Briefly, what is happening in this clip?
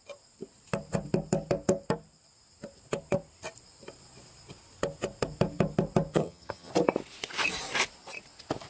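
Steel wood chisel being struck again and again as it chops mortise slots into a timber post.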